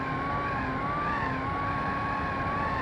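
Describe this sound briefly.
Small RC plane's motor and propeller whining in flight, the pitch wavering up and down, with wind rushing over the onboard camera.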